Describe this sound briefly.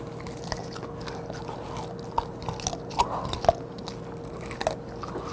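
Close-up eating of raw blue crab: biting, chewing and sucking the flesh from pieces of shell, with irregular sharp crunches and clicks.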